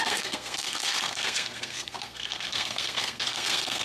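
Paper packaging crinkling and rustling as a gift box is unwrapped by hand, dying away near the end.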